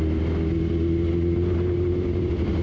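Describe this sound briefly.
Superbike engine running as the motorcycle rides off and cruises, its pitch rising and falling gently with the throttle.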